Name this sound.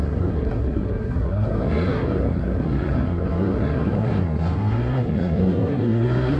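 ATV engine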